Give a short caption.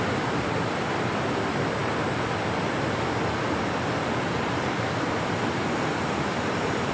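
Steady, even hiss with no pattern or break, as loud as the talk either side.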